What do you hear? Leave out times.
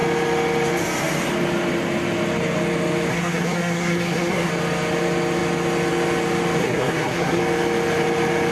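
Truck-mounted mobile crane's diesel engine running steadily with a held whine.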